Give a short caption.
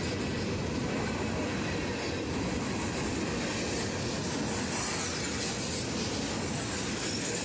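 Open-top freight cars of a passing freight train rolling by close to the track: a loud, steady noise of steel wheels running on the rails, with no break in it.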